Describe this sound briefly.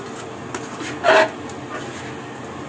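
Spatula clicking and scraping against a pan while stir-frying chayote and broccoli, over a steady hiss.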